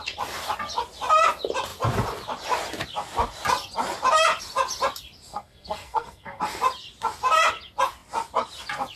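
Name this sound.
chicken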